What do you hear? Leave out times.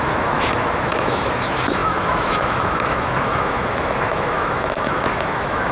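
Outdoor ambience.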